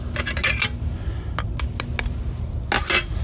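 Sharp clicks and light taps of hands working items at a mess-kit pot set on a camp stove: a cluster about half a second in, single ticks over the next second and a half, another cluster about three seconds in, and a few more near the end.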